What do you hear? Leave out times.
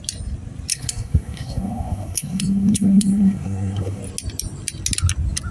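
Scattered sharp metallic clicks and scrapes as a hand screwdriver drives a screw into the red metal duct clamp of a plastic fiber-blowing Y block.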